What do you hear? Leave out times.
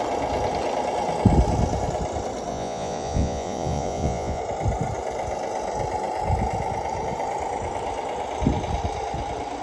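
Garden-scale model diesel locomotive running along the track with an engine-like sound and scattered knocks.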